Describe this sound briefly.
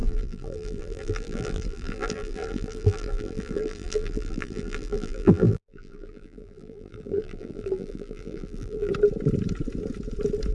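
Underwater sound heard through an action camera's waterproof housing: a steady, muffled rumble and gurgle of water with scattered clicks and a couple of louder knocks.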